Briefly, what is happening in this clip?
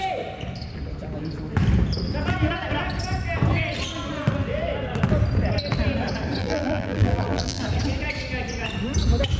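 Basketball bouncing on a wooden gym floor in play.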